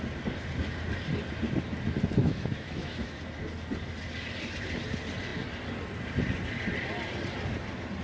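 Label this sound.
train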